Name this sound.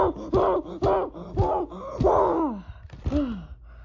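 laughter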